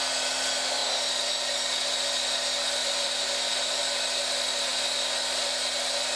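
MX-180D 7x12 mini metal lathe running steadily with aluminum stock spinning in its 3-jaw chuck: a constant high-pitched motor and spindle whine that stays even throughout.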